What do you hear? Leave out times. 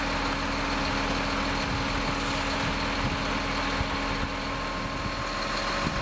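Heavy truck diesel engine running steadily at a construction site.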